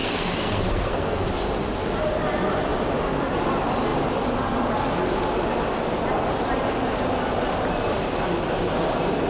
Berlin, Friedrichstr., bookstore - christmas bookstore
surprisingly less crowded bookstore, about 2h before closing time
(Sony PCM D50)